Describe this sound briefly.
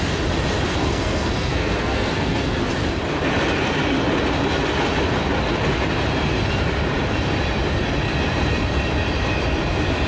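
Freight train cars rolling past.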